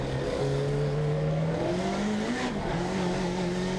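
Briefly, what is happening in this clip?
Tuned, roughly 500 hp Lancia Delta Integrale 16v's turbocharged four-cylinder engine at full effort on track, heard onboard: the revs climb hard several times and drop back sharply between pulls, with longer lower stretches in between.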